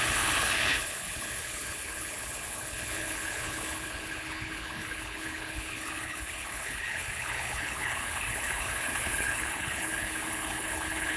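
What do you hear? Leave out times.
Vacuum running steadily.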